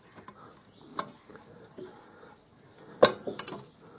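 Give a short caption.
Irregular metallic clicks and taps of a slim steel tool and clip against a chrome exhaust flange as the retaining clip is worked into place in the flange.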